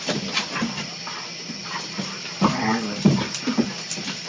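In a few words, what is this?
dog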